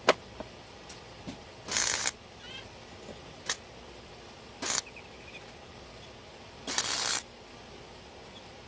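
Electric arc welding on steel tubing: three short bursts of arc crackle as tack welds are laid, the last about half a second long, with a couple of sharp clicks in between.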